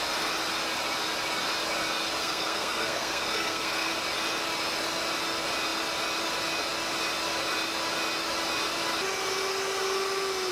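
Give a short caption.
Electric hand mixer with wire whisk beaters running steadily as it whips softened butter in a stainless steel bowl.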